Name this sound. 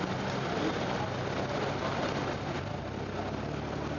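car engine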